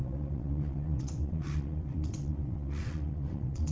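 Computer mouse clicking, four quick press-and-release double clicks a second or so apart, over a steady low hum of room or microphone noise. Two softer, longer hisses fall between the clicks.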